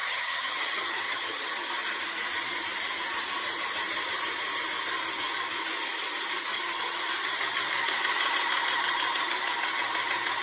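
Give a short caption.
Airless paint sprayer running steadily: the pump motor's even whine with the hiss of paint spraying from the gun onto a ceiling.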